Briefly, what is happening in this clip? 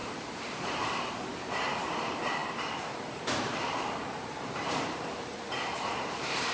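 Bottling line machinery running.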